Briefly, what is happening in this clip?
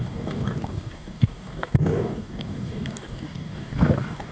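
Sea water gurgling and sloshing against an underwater camera housing as it moves at and just below the surface, in uneven surges with small splashes.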